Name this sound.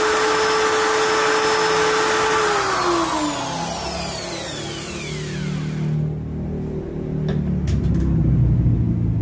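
cordless drill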